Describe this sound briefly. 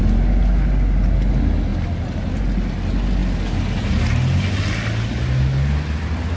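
Road traffic on a wet, slushy street.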